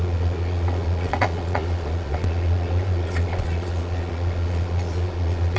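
Eating by hand: a few small clicks and smacks of chewing and of fingers picking at food, over a steady low hum.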